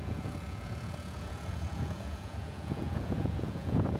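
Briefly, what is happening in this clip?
Steady low rumble of a motorised tricycle riding along a road, heard from inside the cab, with a faint steady hum and a few short knocks from the cab as it goes.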